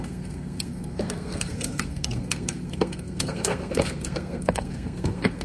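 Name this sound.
frying oil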